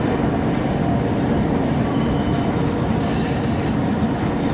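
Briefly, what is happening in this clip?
Suburban electric train running on a mountain line, heard from inside the carriage: a steady rumble of wheels on rail and motors.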